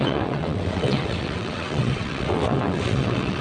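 Tour bus driving out of a car ferry's bow door onto the steel loading ramp: a steady low rumble of engine and tyres, with several clanks as the wheels cross the steel ramp plates.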